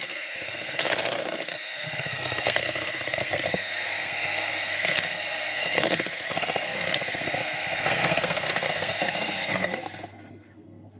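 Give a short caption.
Electric hand mixer running as it beats cake batter.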